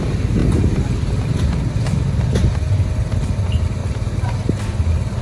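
Diesel engine of a Mitsubishi Fuso truck idling with a steady low rumble. Sharp knocks come every second or so as sugarcane stalks are handled on the truck bed.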